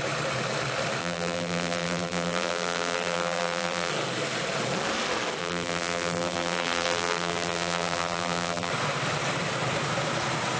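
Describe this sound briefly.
Ford 363 cubic-inch stroker small-block V8 with a roller cam, running on a test stand after its fresh build.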